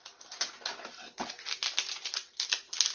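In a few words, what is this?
booster pack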